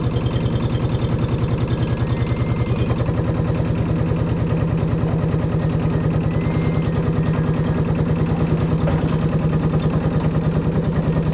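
Mini excavator's small diesel engine running steadily, with an even, fast pulsing chug.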